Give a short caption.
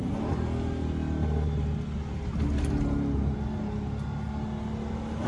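Dodge Charger SRT 392's 6.4-litre HEMI V8 accelerating hard.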